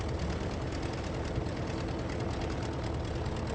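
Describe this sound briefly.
The four-cylinder Lycoming 360 engine of a newly built Lancair 360, running uncowled with its propeller turning and idling steadily on its first engine run.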